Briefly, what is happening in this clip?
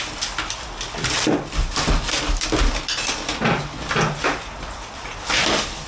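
Blockwork being broken out of a cavity wall opening.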